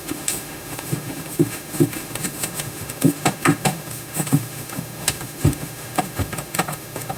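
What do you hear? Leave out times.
A screw driven by hand with a short-handled screwdriver into the wooden drawer frame to fix a plastic drawer-latch catch: faint, irregular clicks and ticks as the driver tip turns in the screw head.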